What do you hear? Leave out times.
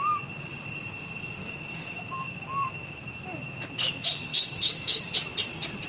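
Insects drone steadily in high, even tones.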